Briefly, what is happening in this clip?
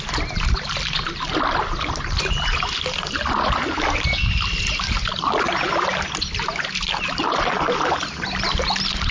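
Kayak paddle strokes through calm water.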